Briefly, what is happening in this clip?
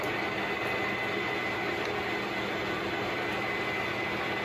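Clausing Colchester Mastiff 1400 gear-head engine lathe running with its power feed engaged.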